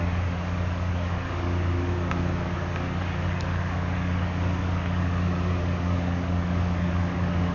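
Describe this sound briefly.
Guimbal Cabri G2 helicopter in a low hover, its four-cylinder Lycoming piston engine and rotor making a steady drone with a fast, even beat from the rotor blades.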